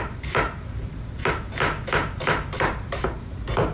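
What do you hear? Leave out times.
Chef's knife slicing red onions on a wooden cutting board.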